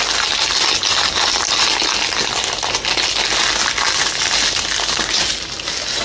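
Plastic wrapping crinkling and tearing as hands unwrap a small vinyl figure from its black plastic bag and then a clear plastic bag, with one sharp click about five and a half seconds in.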